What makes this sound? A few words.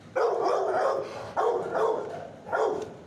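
dog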